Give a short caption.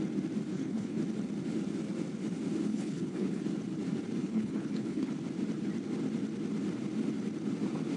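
Steady jet airliner cabin noise, the engines and rushing airflow heard from inside the cabin at a window seat during the descent, even and unchanging with most of its weight in the low-mid range.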